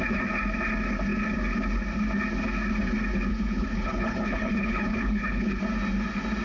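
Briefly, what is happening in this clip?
Jeep engine running at a steady pitch, with drivetrain and rough-ground noise, while driving slowly off-road.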